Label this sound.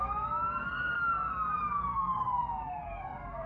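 fire engine siren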